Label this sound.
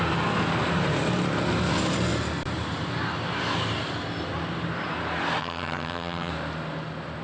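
traffic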